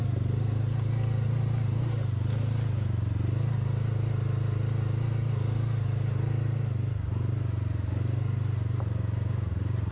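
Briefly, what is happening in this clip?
2021 Honda CB500X's 471 cc parallel-twin engine pulling the bike up a dirt hill climb. The note is steady and loud, easing off briefly a few times as the throttle is closed and reopened.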